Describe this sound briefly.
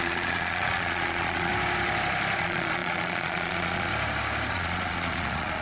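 Ford 4610 tractor's three-cylinder diesel engine running steadily as its front blade pushes earth.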